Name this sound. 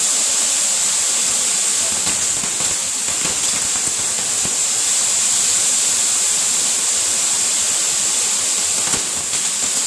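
fireworks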